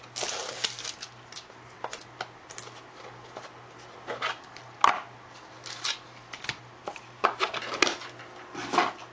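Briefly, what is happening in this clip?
A sealed 2008 Upper Deck Premier Baseball cardboard box being opened and handled on a desk: irregular taps and knocks of cardboard on the tabletop, with a few short stretches of scraping and rustling as the box is worked open and the wrapped pack is taken out.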